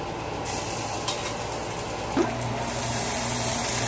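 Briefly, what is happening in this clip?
Fresh ginger-garlic paste sizzling in hot oil with whole spices.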